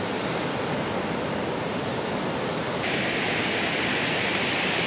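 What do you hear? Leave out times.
Sea surf and wind on a beach: a steady rushing noise whose tone shifts abruptly at several cuts.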